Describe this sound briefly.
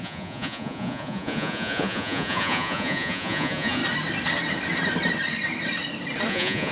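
BR Standard Class 4 2-6-4 tank steam locomotive 80104 rolling past close by.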